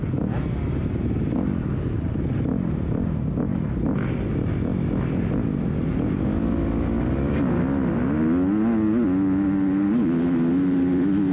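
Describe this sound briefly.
Motocross bike engines running together at the starting gate.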